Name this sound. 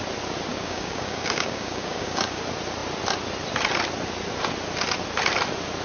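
camera shutter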